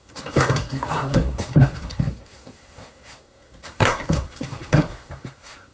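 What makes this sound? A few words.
dog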